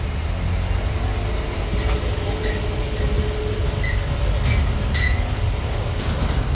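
Steady low rumble of vehicle engines running, with a few short faint high beeps about three and a half to four and a half seconds in.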